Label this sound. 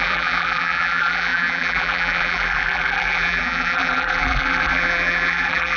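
race car engine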